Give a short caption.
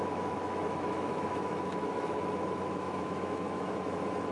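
Saab 340B's General Electric CT7 turboprop engines heard from inside the cabin during the descent to landing.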